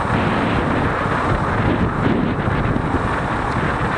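Steady rush of wind buffeting the microphone of a moving motorcycle, mixed with the bike's running and road noise.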